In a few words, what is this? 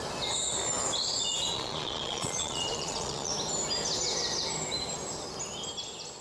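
bird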